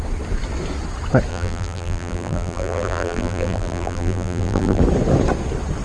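Shallow river water splashing and lapping as it is stirred by wading legs and a hand dipped into it, with one sharp knock about a second in.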